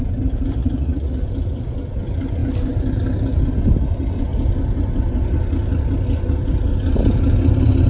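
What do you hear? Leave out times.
GE 70-ton diesel switcher locomotive's engine working as it approaches pulling freight cars, with a steady low engine note.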